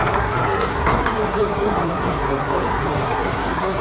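Airbus A340-600 jet engines running at low power as the airliner rolls along the runway, heard from beside the airfield: a steady rushing drone with a constant hum in it. A few faint, brief high clicks come about a second in.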